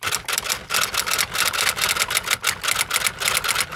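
Typewriter keys clacking in a rapid, uneven run of strokes, several a second.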